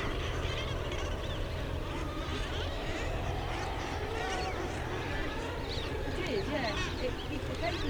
North Sunderland, UK - guillemot colony ...
Staple Island ... Farne Islands ... wall to wall nesting guillemots ... background noise from people ... boats ... cameras etc ... bird calls from kittiwakes ... young guillemots making piping calls ... warm sunny day ... parabolic ...
Seahouses, UK